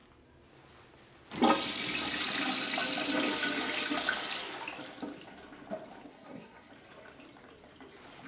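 Gustavsberg urinal flushing from its chrome wall-mounted flush valve: water rushes in suddenly about one and a half seconds in, runs loudly for about three seconds, then tapers off to a softer flow.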